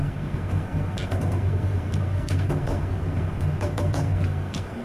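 Computer keyboard keys clicking in short, irregular runs of typing, with pauses between them. A faint low hum lies underneath.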